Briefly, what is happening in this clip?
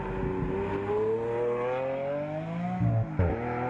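Lamborghini Aventador LP700-4's V12 engine pulling hard as the car passes and drives away.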